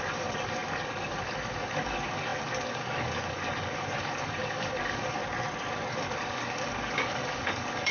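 Sauce with tofu and fish simmering in a frying pan, a faint steady bubbling. Near the end come three light knocks, the last the sharpest, as a wooden spatula strikes the pan.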